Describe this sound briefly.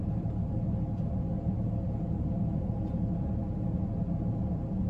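Steady cabin noise inside a Boeing 777-300ER in flight after takeoff: the drone of its GE90 turbofan engines and the rush of air over the fuselage, a loud low rumble with a steady hum.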